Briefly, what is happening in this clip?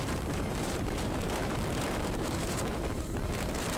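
Wind rushing over the microphone of a moving motorcycle, a loud steady roar with the bike's road noise underneath.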